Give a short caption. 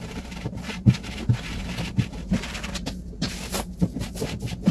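Scattered light knocks, taps and scrapes of jars and packets being moved about and set down on kitchen cupboard shelves, over a low steady hum.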